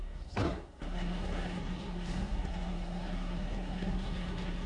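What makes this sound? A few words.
car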